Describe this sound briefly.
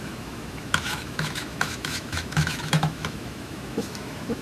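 Metal palette knife stirring and scraping thick paint around a plastic cup.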